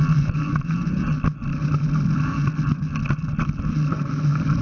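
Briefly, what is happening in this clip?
Mountain bike ridden along a dirt trail, heard through a bike- or helmet-mounted action camera: a steady droning rumble of wind and tyres, with a few brief knocks and clatters from the bike over rough ground.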